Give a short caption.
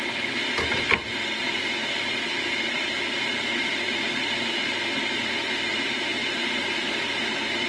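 A kitchen appliance running with a steady whirring hiss.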